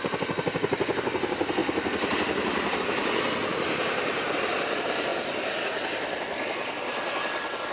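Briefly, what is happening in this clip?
Boeing Chinook HC6A tandem-rotor helicopter flying low past, its two rotors beating out a rapid, even blade slap over the steady high whine of its turbine engines. The sound slowly grows quieter.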